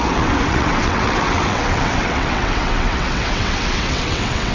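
Road traffic passing on a wet street: a steady hiss of tyres on wet tarmac over a low rumble.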